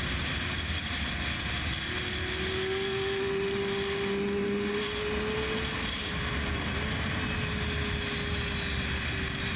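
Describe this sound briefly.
Sport motorcycle engine at racing speed, heard from on board with heavy wind rush over the microphone.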